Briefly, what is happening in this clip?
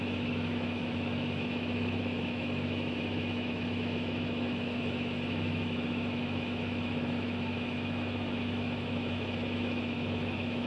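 Outrigger boat's engine running at a steady speed, a constant drone with an even hum.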